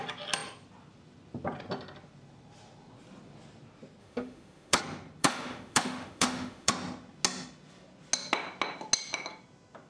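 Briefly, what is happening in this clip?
Hammer blows on a rusty hammer head clamped in a vise, knocking out its old handle: about a dozen sharp metallic strikes with a ringing tone, most of them in a quick run.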